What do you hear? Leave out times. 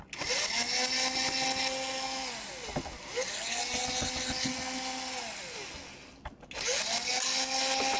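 Cordless electric screwdriver backing out the bottom-panel screws of a laptop.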